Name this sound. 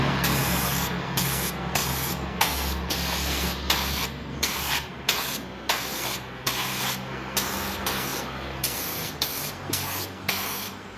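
spray gun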